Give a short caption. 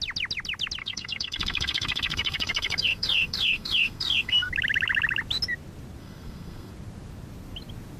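Domestic canary singing: phrases of rapid trills and rolls with sweeping notes, broken by short pauses between phrases.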